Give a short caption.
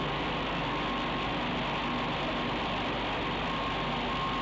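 Wood pellet production line running: the motors, augers and conveyor of the pellet machinery make a loud, steady mechanical noise with a constant whine.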